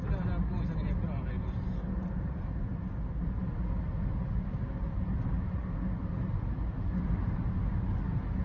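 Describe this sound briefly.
Steady low engine and tyre rumble heard from inside a moving car's cabin.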